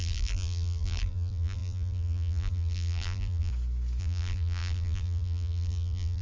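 Steady low electrical hum, with a few faint clicks or taps.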